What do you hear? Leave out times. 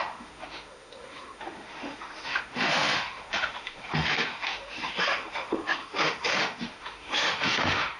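Foam packing end caps and plastic bag scraping and rustling against cardboard in a series of irregular bursts as a tightly packed PC case is worked out of its box.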